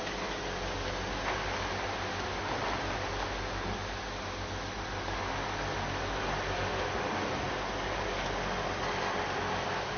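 Automatic deodorant-stick assembly machine running, fed by vibratory bowl feeders and driven by pneumatic cylinders: a steady hum and hiss with a few sharp clicks, one near the end.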